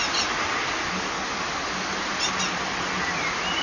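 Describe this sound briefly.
Fledgling tits calling: short, very high, thin notes in quick clusters, repeated on and off throughout. Underneath is a steady background rush.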